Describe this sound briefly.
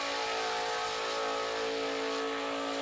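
Mud-bog pickup's V8 engine blipping the throttle unevenly.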